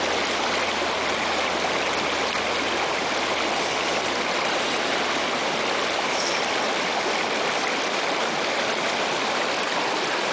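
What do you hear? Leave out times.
A rushing stream, a steady hiss of water running over rocks.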